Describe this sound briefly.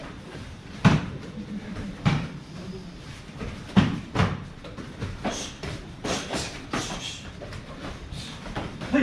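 Irregular thuds and slaps of punches and kicks landing on bodies during full-contact Kyokushin karate sparring, a dozen or so strong hits at uneven intervals.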